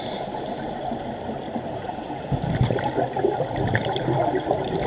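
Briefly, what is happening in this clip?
Muffled underwater sound from a diver's GoPro camera in its waterproof housing: a continuous low gurgling of water and scuba bubbles.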